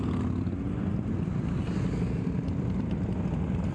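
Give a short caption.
Steady wind rush on an action camera's microphone, with motorcycle engine noise underneath, while riding at road speed.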